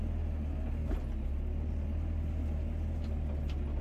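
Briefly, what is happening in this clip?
Doosan DX55 mini excavator's diesel engine running steadily under working load as the boom and bucket dig a trench, with scattered clunks from the bucket and arm.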